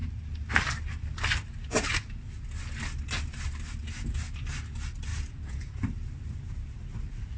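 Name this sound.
sandpaper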